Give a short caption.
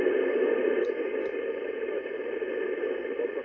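FM static hiss from the Icom IC-9700 transceiver's speaker on the ISS voice repeater's UHF downlink, with no voice on the channel.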